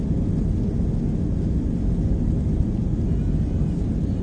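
Cabin noise of an Airbus A319 on the ground before takeoff: a steady low rumble of the jet engines and the aircraft rolling slowly along the runway.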